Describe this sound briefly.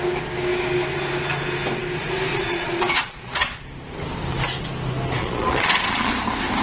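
Electric vibrator motor of a concrete block press running, shaking the steel mould table with a loud steady buzzing rattle as it compacts the concrete mix.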